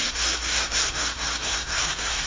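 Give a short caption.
Paper towel rubbing back and forth over a freshly stained wooden tabletop, wiping back the excess oil-based stain along the grain.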